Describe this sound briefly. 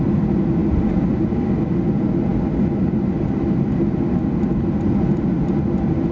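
Cabin noise inside a Boeing 737-800 taxiing after landing: a steady low rumble from its CFM56-7B jet engines at taxi power and the wheels rolling on the taxiway, with a faint steady high whine.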